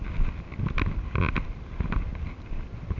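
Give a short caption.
Mountain bike rolling over a bumpy, leaf-covered dirt trail: irregular rattles and clicks from the bike over the bumps, over a low rumble of wind and tyres on the microphone.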